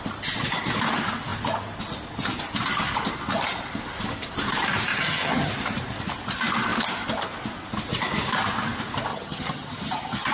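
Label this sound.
packing machine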